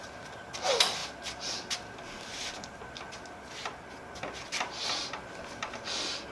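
Knocks, rubs and rustles of people handling a wooden door and their load, with a short falling creak about a second in and a few soft breathy hisses.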